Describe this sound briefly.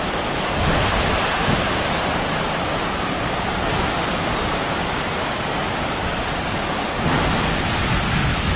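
Steady rush of falling water from the Krka river's waterfalls, with small jumps in level between takes.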